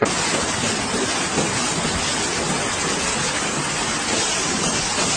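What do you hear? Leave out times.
Steady rushing noise of fast muddy floodwater pouring down streets. It cuts abruptly between clips.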